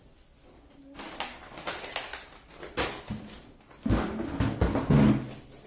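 Shopping items and plastic containers being handled and set down by a kitchen cabinet: a string of irregular knocks and clatters with rustling, starting about half a second in, the loudest knock near the end.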